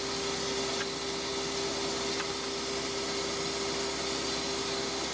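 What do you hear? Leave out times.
Workshop machinery running steadily.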